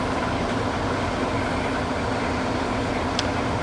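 Clausing Metosa gap-bed engine lathe running with no cut, its spindle and empty chuck turning at a steady speed: an even whir with a low hum underneath.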